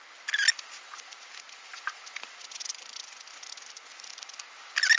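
Nail buffer block rubbing against a fingernail: two short, scratchy strokes, one about half a second in and one near the end, with faint scraping and small clicks between.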